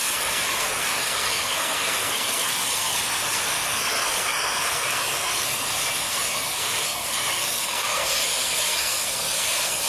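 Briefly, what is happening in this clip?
Pressure washer spraying: a loud, steady hiss of a high-pressure water jet from the wand striking the engine bay. It starts abruptly as the trigger is pulled.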